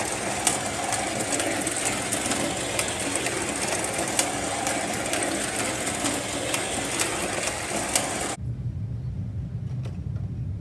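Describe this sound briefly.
Battery-powered Yonezawa space train toy running round its clear plastic tube track: the small electric motor and gears whir steadily, with scattered light clicks.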